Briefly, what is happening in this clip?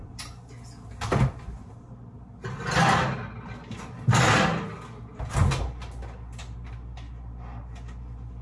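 Knocks, thumps and rustling of someone moving about a kitchen, opening and shutting a refrigerator door. About eight separate knocks.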